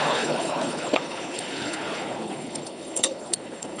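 A passing vehicle's rushing noise swells at the start and fades out over about two seconds. Then, about three seconds in, come a few sharp metallic clicks: a new brake pad being seated into the clips of a rear disc-brake caliper bracket.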